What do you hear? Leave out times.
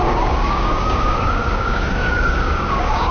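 Emergency vehicle siren wailing.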